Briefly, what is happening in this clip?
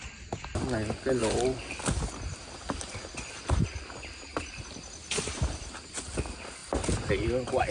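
Footsteps of people walking on a rocky trail.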